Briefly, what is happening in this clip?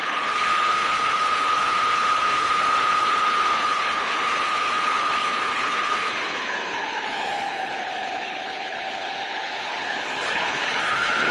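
Engine of an RC model jet running at taxi power: a steady whine with a thin high whistle and a rushing noise.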